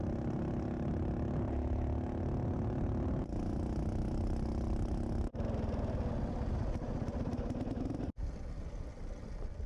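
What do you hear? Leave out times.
Small gasoline engine of a minibike trail bike running steadily under way, with wind on the microphone.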